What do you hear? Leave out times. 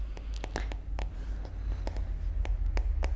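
Black paddle hairbrush handled close to the microphone.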